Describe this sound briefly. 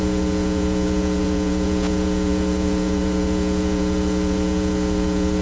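Steady electrical mains hum, an unchanging buzz of several fixed tones, with nothing else heard.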